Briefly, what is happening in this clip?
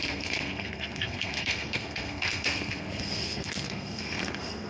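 A puppy's claws clicking and skittering on a hard tiled floor and a slat mat as it runs and plays, in quick runs of sharp taps with pauses between.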